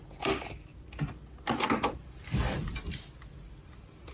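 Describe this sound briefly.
Sharp clicks and knocks.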